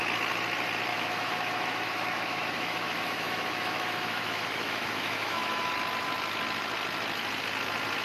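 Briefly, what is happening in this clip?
New Holland 640 tractor's diesel engine running steadily under load while it drives a rice thresher, with the thresher's drum and blower churning out straw.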